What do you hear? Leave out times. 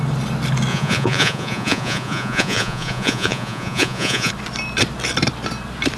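Irregular sharp clicks, clinks and scrapes of small hand digging tools and fingers picking through stony dirt.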